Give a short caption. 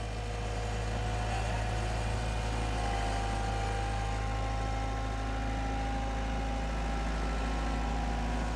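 1995 Gehl SL5625 skid steer's four-cylinder diesel engine running steadily as the machine drives about and raises its loader arm.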